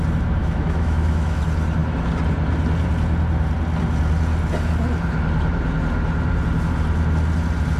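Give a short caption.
A fishing boat's engine running steadily, a low, even hum with no change in pitch or level.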